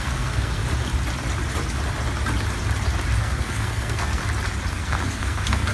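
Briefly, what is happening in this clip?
Steady rain falling, the patter of drops on pavement and gravel with many small individual drop ticks. The rain is not heavy.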